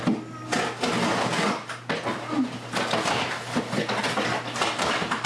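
Rustling and crinkling of packaging, with small knocks, as items are rummaged through.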